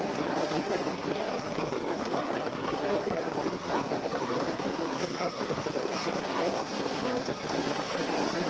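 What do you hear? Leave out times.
Steady wind rush and engine drone from a Yamaha XT1200Z Super Ténéré's parallel-twin motorcycle at road speed, with wind buffeting the bike-mounted microphone.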